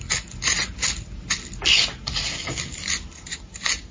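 Fingertips rubbing and pushing loose hair clippings across a sheet of paper, an irregular run of short scratchy rustles with a louder scrape about two seconds in.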